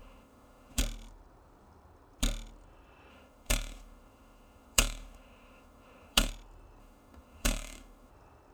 Sound effects > Objects / House appliances
Credit card twangs.